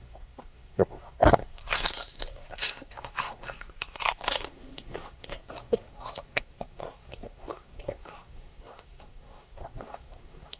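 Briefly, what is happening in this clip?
Close-miked crunching and chewing of a crisp croffle, a croissant-dough waffle: a steady run of small crackly crunches.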